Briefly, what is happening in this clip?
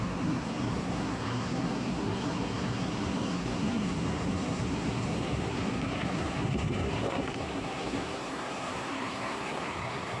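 Floodwater flowing across a road, with wind noise on the microphone and vehicles driving through the deep water, tyres throwing up spray.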